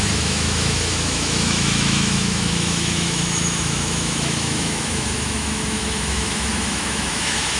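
Diesel train approaching, its engine running with a steady low rumble, with rain falling.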